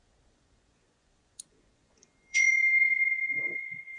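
A single bright ding about two and a half seconds in: one clear high tone that starts suddenly and rings on, fading away over about two seconds. A faint click comes about a second before it.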